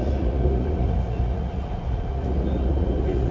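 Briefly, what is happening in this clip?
Fukuoka City Subway 1000N series electric train running, recorded on board.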